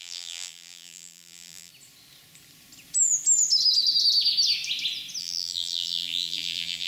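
Birdsong: a brief burst of high chirps, then from about three seconds in a longer run of rapid, repeated falling chirps that fades away near the end.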